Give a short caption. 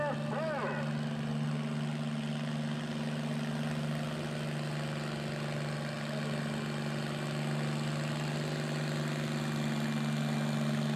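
An antique farm tractor's engine running steadily under load as it pulls a weight-transfer sled, holding a nearly even pitch and growing louder as it comes alongside.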